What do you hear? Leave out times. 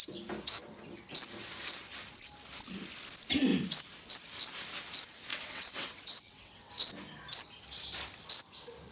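Small songbird singing dense volleys of sharp, high-pitched notes.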